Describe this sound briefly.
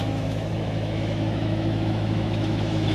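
Tata Hitachi crawler excavator's diesel engine running at a steady pitch as the machine digs mud with its bucket.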